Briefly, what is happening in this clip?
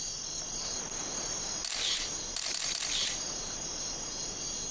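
Steady high-pitched chorus of night insects such as crickets.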